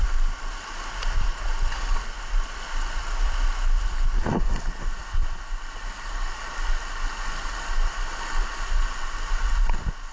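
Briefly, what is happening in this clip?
River water rushing over rocks and riffles, a steady wash with a low rumble that swells and fades on the microphone.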